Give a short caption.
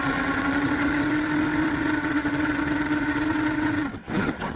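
Eachine Wizard X220 racing quadcopter's brushless motors and propellers, heard from a camera mounted on the quad: a steady buzzing whine whose pitch rises and falls with the throttle.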